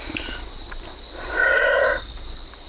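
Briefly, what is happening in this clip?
Crickets chirping steadily with a regular pulse.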